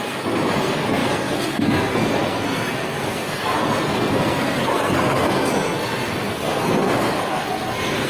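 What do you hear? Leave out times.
Bowling alley din: bowling balls rolling down the lanes in repeated rumbling swells and pins being struck, with several sharp knocks, over a constant noisy background.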